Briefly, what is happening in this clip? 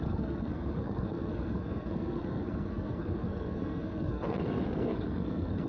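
Steady low rumble inside a car.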